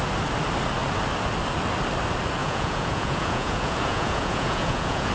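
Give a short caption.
Steady rushing airflow over an RC glider's onboard camera microphone in flight.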